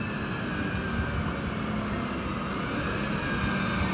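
Dennis Eagle Elite 6 bin lorry driving up and approaching, its diesel engine running steadily with a faint whine that shifts in pitch; it grows a little louder near the end as it comes close.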